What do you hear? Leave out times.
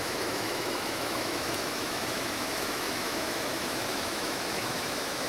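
Shallow mountain stream running over rocks, a steady wash of flowing water.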